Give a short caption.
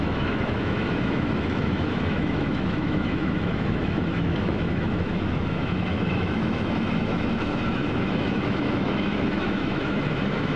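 Long freight train of flat wagons rolling past close by: a steady, loud rumble of wheels on rail.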